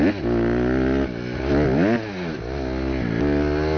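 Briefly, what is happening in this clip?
Single-cylinder four-stroke motocross bike being ridden hard.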